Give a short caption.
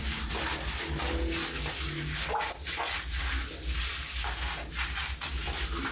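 Small scattered clicks and rustling of hands handling and rubbing a wet dog during its bath.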